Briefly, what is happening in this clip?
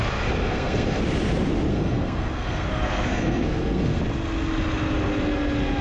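Talaria Sting R electric dirt bike's motor whining while riding, its pitch rising and falling with speed, under heavy wind noise on the microphone.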